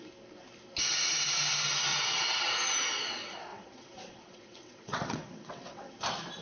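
Belt vacuum-packaging machine letting out a sudden loud hiss of air about half a second in, fading away over a couple of seconds. A few clattering knocks from the machine follow near the end.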